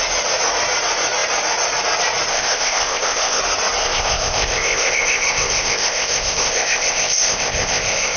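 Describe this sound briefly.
A steady hiss of static-like noise.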